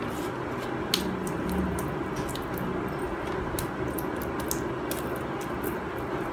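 Wet multani mitti (fuller's earth) paste being squeezed and kneaded by hand in a plastic bowl: irregular short squelches over a steady background hum.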